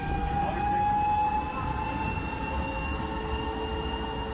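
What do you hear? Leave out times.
Tour tram's drive whine over a low rolling rumble as it travels along a paved road: a pitched whine that rises a little, holds steady.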